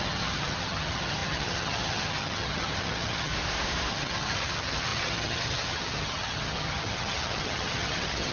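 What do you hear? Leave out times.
Steady rain falling, an even hiss, over a low steady rumble.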